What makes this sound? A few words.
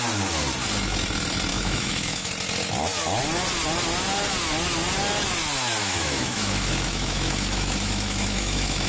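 chainsaw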